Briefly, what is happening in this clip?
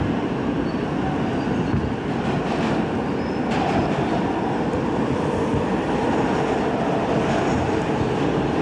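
New York City Subway M train running through an underground tunnel, heard from inside the car. The wheels on the rails make a steady rumble, with scattered clicks as they pass over rail joints.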